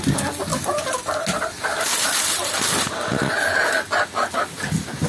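Chickens clucking, with short wavering calls over a few soft low thuds.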